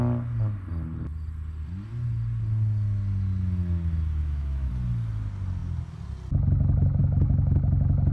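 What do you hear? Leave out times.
Exhaust of a Mk6 Volkswagen Jetta GLI's turbocharged four-cylinder (Gen3 engine with IS20 turbo) through a 3-inch catted downpipe and hollowed-out muffler. It first accelerates past with its pitch rising and falling.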